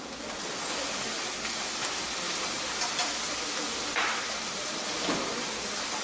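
Dried sardines (niboshi) left over from making dashi sizzling steadily as they fry in a pan, with a few sharp clicks of a utensil against the pan, the loudest about three and a half seconds in.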